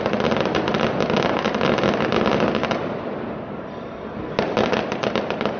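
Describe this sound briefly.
Daytime aerial fireworks crackling and popping in a dense, rapid barrage.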